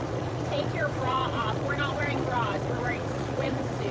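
Inflatable hot tub's air-bubble jets running: the water churns over a steady motor hum, with women's voices talking over it.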